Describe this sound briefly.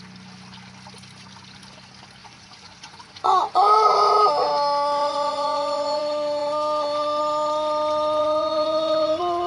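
A quick run of about ten sharp claps.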